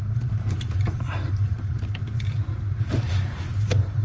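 A few faint light clicks and taps as a hand presses a metal brake line down beside the brake master cylinder, over a steady low hum.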